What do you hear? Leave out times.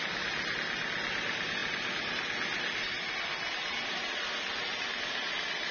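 Band sawmill running, its blade ripping lengthwise through a teak log, a steady, even machine noise.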